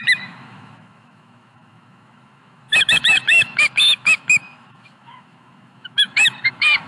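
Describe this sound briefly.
Osprey calling.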